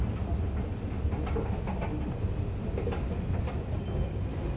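Steady low rumble, with a few light clacks about one and a half to three and a half seconds in.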